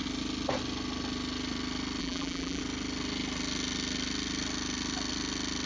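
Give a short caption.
Champion portable generator running steadily.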